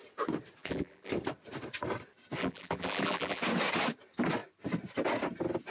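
Metal bench hand plane taking shavings off the face of birch plywood: a run of irregular planing strokes, mostly short, with one longer stroke about halfway through. The ply is being planed down by hand toward a marked taper line to expose its inner layers.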